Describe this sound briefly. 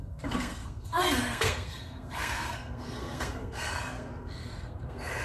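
A woman breathing hard and fast from exertion mid-workout.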